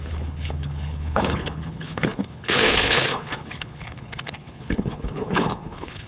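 Metal tools clinking and knocking against a go-kart's steering parts as the tie rods and spindle are worked on. A low steady hum stops about two seconds in, and there is a short burst of hiss about three seconds in.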